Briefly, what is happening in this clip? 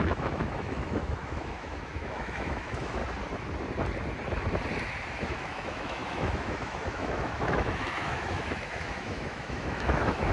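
Wind buffeting the microphone on the open top deck of a moving sightseeing bus, a steady loud rumble with road and traffic noise beneath it.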